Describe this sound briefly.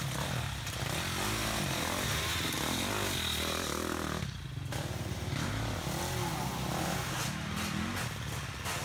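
Dirt bike engines revving up and down as riders pick their way over a rock bed.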